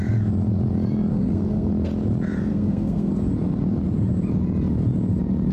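Motor traffic on an adjoining main road: engines running steadily, a loud continuous low hum.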